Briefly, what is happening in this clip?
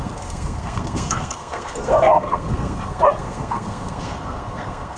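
Two huskies playing.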